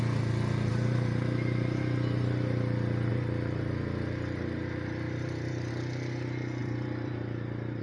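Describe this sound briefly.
Engine running with a steady low hum that fades gradually.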